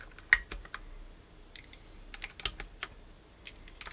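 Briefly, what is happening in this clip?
Plastic SA-profile keycaps clicking as they are handled and pressed onto the keyboard's switches, in scattered single clicks.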